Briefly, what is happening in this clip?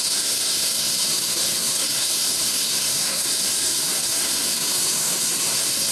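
Bell 429 helicopter's twin turboshaft engines running on the ground at idle with the main rotor turning: a steady, loud, high-pitched turbine whine with hiss.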